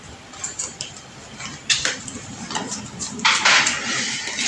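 Yu-Gi-Oh cards being shuffled and handled by hand: a run of light clicks and snaps of card stock, with a louder rustling riffle about three and a half seconds in.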